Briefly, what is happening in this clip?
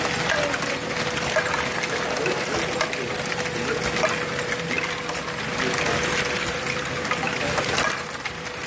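Lego Great Ball Contraption modules running: a steady electric-motor hum under continuous clicking and clattering of plastic gears, lift mechanisms and small plastic balls.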